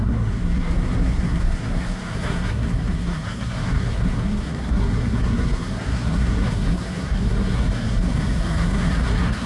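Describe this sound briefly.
Inside a car driving on a wet road: steady engine hum and low road rumble.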